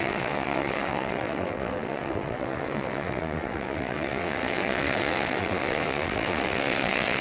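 Propeller aircraft engine running steadily, a constant drone with no change in pitch or loudness.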